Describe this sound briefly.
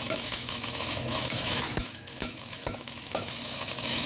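Hammer striking steel parts of an excavator under repair.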